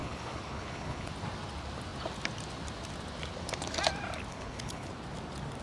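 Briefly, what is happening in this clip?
Stray cats meowing.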